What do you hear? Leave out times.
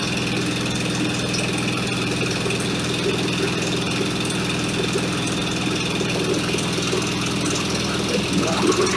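Single-cylinder diesel engine running steadily, driving a corn husker-sheller, with the clatter of husked ears being shelled inside the drum.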